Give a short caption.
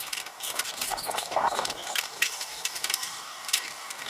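Hand socket ratchet clicking in short, irregular runs while bolts are worked loose on the lawn tractor's small engine.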